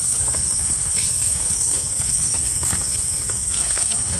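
A steady, high-pitched chorus of insects trilling, with faint running footsteps on a paved path.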